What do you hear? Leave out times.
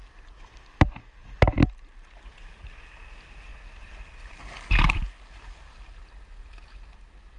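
Sea waves washing and breaking over shoreline rocks, with wind rumbling on the microphone.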